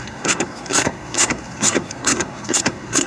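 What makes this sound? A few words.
ratchet wrench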